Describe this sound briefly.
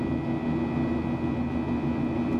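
Cabin noise of a Boeing 737-800 in the climb after takeoff.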